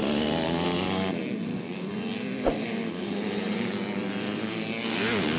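Dirt-track racing motorcycle engines running hard, their pitch rising and falling as the riders accelerate and back off around the track. A single short sharp click near the middle.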